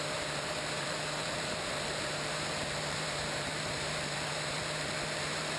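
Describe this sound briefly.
Battery-powered electric motor and propeller of an RC plane in flight, heard through the onboard camera's microphone: a steady whine over a loud rush of wind and prop wash.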